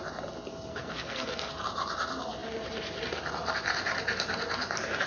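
Manual toothbrush scrubbing teeth in quick, rhythmic back-and-forth strokes, a wet brushing scratch.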